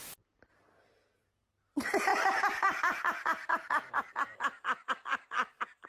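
A short burst of TV-static hiss, then after a pause a long run of quick, rhythmic laughter, about five bursts a second, fading near the end. A short steady beep sounds at the very end.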